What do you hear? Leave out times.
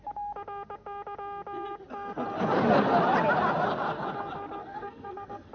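Beep tones dubbed over dialogue in place of the spoken words: a single beep pitch chopped on and off in the rhythm of speech.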